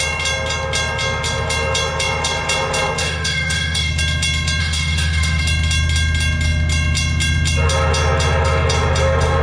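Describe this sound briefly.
An Amtrak train's horn, on an EMD F59PHI locomotive, sounds the grade-crossing signal of two long blasts, a short one and a long one, over the steady ringing of the crossing's WCH mechanical bells.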